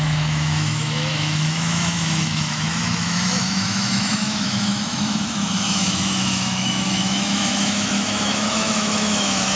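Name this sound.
tractor engine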